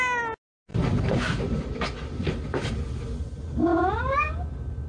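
Domestic cat meowing twice: a short meow just after the start that falls slightly in pitch, then a second meow about three and a half seconds in that rises in pitch. Between the two, curtain fabric rustles with a few light clicks.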